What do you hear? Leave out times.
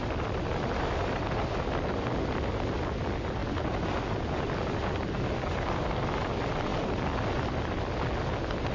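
Steady low rumble of a car on the move, with wind noise on the microphone and no change in pace.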